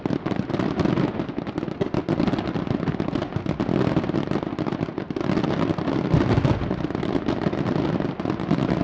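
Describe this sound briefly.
Barrage of aerial firework shells bursting in rapid succession, the bangs overlapping almost without pause.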